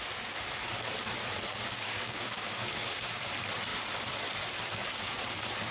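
H0-scale model ICE trains running on the layout track: a steady whirring rumble of wheels on rail and motors with a low hum. It gets a little louder in the middle as one trainset passes close.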